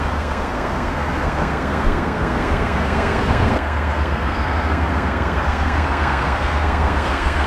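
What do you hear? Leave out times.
Steady low rumble and road traffic noise as an Allegheny Valley Railroad diesel freight locomotive approaches slowly from a distance.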